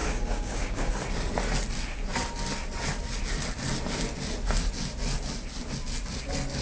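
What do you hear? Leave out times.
Paint roller rolling decorative plaster onto a wall, stroke after stroke, a steady run of scraping over the textured surface.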